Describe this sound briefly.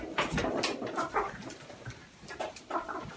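Domestic chickens clucking low among themselves, with small scratching and pecking clicks.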